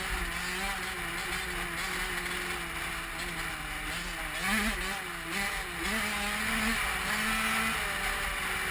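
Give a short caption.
Dirt bike engine heard from the rider's helmet.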